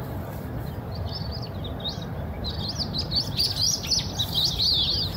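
Small birds chirping: a quick run of short high chirps, thickest in the second half, over a steady low background rumble.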